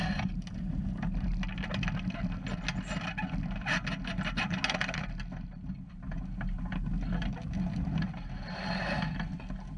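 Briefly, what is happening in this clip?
Water rushing and slapping against the hull of a small sailing dinghy heeled over under sail, over a steady low rumble of wind on the microphone.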